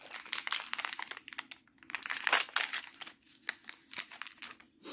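Crinkling of a Stikeez toy's small plastic wrapper packet as it is handled and opened: a dense crackle with a brief pause about two seconds in.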